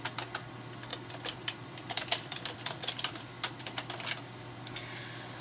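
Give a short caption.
Keystrokes on a computer keyboard as someone types a sentence: quick irregular runs of clicks broken by short pauses, over a steady low hum.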